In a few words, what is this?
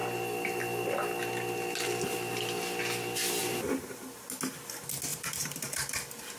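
computer keyboard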